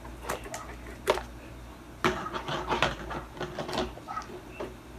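Cardboard toy box being handled and turned over in the hands: scattered taps and scrapes, with a sharp knock about a second in and a run of clicks and taps from about two to four seconds in.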